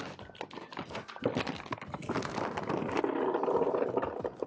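A plastic bag of boilies being opened with crackles and clicks, then about two kilograms of hard boilies poured into the plastic hopper of a Ridge Monkey Advanced Boilie Crusher. The pour starts about two seconds in and makes a dense, continuous rattle as the baits tumble in.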